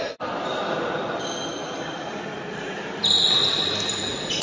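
Badminton doubles play on an indoor court: rackets striking the shuttlecock and players' footsteps, with a sharp racket hit near the end. The sound cuts out briefly just under half a second in.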